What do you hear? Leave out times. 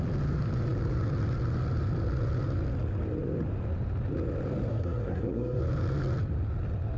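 Motor vehicle being driven, with steady engine and road noise.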